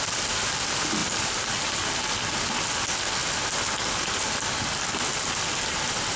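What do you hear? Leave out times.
Breadcrumb-coated paneer fingers shallow-frying in hot oil in a pan: a steady sizzle with scattered crackles and a few sharper pops.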